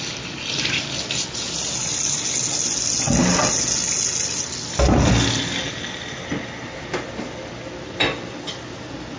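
Kitchen tap running into the sink for a few seconds, with two knocks, then shut off about five and a half seconds in; a few faint clicks follow.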